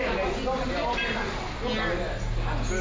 Walking through the town's market, Traffic Sound, Binaural recording, Zoom H6+ Soundman OKM II